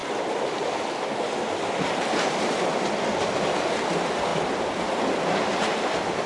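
Steady rushing wash of seawater against a harbour breakwater, with a couple of faint ticks.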